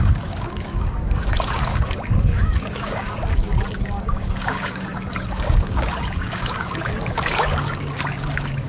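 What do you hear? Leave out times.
Shallow seawater lapping and splashing close by in uneven bursts, over a low rumble.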